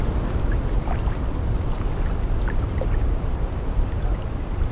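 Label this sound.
ambient noise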